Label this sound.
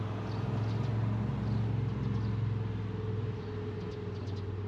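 car engine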